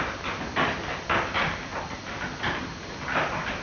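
Pegs being turned in a pegboard by hand: an irregular run of short light clacks and rattles, about two or three a second.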